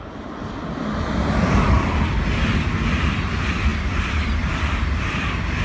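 Locomotive-hauled passenger train passing through on the main line. The rush of wheels and air builds as the red electric locomotive comes near. Then the České dráhy coaches run by with a steady rush and a regular beat from their wheelsets, about two a second.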